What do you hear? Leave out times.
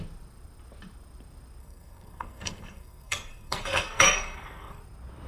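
Metal clinks and knocks from a T-handle chuck key being worked in a lathe chuck to free a small aluminum part. A handful of separate knocks.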